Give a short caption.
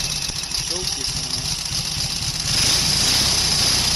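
A 16 hp 656 cc twin-cylinder Briggs & Stratton engine running through dual chrome exhaust pipes taken from a police motorcycle.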